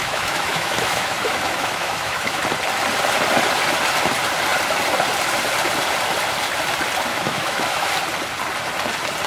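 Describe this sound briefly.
A dense shoal of pangasius catfish thrashing and splashing at the pond surface in a feeding frenzy.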